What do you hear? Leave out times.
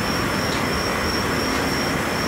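Steady high-pitched trilling of crickets.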